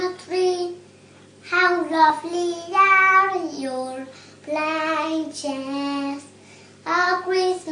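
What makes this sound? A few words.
child singing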